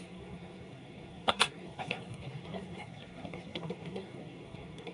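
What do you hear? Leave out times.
A wooden spoon stirs thick béchamel sauce in a metal pot, scraping the pan and knocking against it now and then, over a steady low hum.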